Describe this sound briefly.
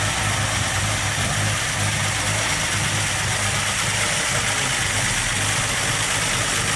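Armstrong Siddeley Sapphire 346 straight-six engine idling steadily on a test stand.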